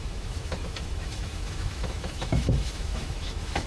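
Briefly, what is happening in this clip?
Scattered clicks and knocks of hands and tools working in a car's trunk to get at the battery.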